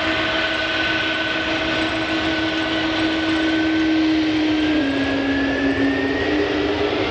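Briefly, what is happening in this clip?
Twin jet engines of a United Boeing 777 spooling up on the takeoff roll.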